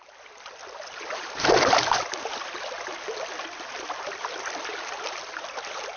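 Flowing stream water fading in as a steady rush, with a brief, louder splash about one and a half seconds in.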